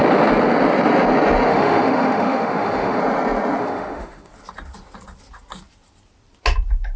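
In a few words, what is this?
gas torch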